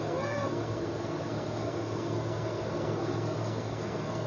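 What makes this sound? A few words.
cat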